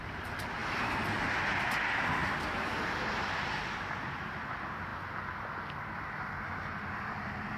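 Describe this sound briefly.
Outdoor vehicle noise.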